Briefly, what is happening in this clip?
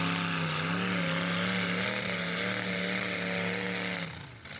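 Big-block Ford 460 V8 with open headers running under load.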